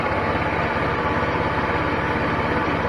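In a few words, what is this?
scooter engine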